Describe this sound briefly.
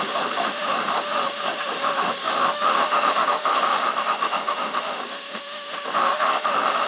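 Electric hand mixer running with a steady whine, its beaters churning and clattering through stiff, crumbly cookie dough in a plastic bowl.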